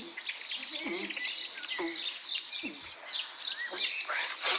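Small birds chirping and twittering busily, with a man gulping from a drinks can roughly once a second.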